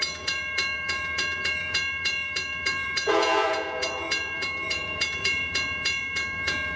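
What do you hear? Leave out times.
Freight locomotive horn sounding the grade-crossing signal: two long blasts, a short one and a final long one, over a bell ringing in rapid, steady strokes.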